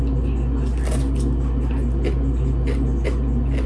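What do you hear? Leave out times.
Close-up eating sounds: chewing, and biting into raw cucumber slices, with scattered small clicks and crackles over a steady low hum.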